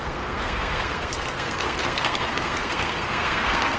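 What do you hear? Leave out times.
Rain falling on a rooftop: a faint, steady patter with scattered single drop ticks.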